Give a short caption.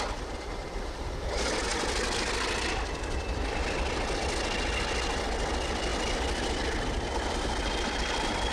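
Freight train rolling by: steady rumble and wheel clatter over the rails, with a thin wheel squeal that slowly drifts up and down in pitch and a few sharp knocks along the way.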